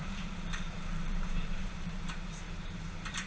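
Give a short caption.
Tyne & Wear Metrocar running along the track, heard from inside the cab: a steady low rumble of wheels and motors, with an occasional knock over the rails.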